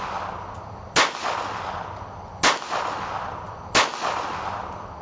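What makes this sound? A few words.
pistol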